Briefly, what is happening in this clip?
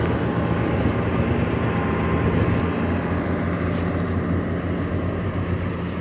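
Heavy diesel engine of earthmoving machinery running steadily, with a few faint scattered clanks.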